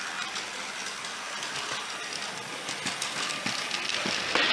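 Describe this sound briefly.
Battery-operated Rail King toy trains running on plastic track, their small motors whirring and wheels rattling steadily over the rails.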